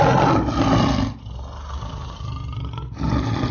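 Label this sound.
lion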